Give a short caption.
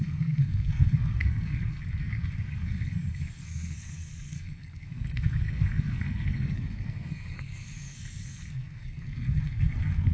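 Underwater scuba breathing.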